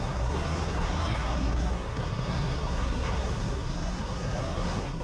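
Steady road and wind noise from riding a Honda Click 125 scooter, with a low rumble and the sound of traffic around it.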